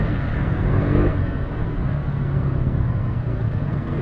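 Motorcycle engine running at idle, with a short rev about a second in.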